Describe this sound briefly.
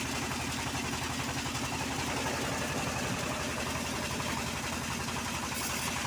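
Homemade engine-driven bandsaw mill running steadily while its blade slices lengthwise through a teak slab: a constant engine drone under the noise of the blade cutting wood.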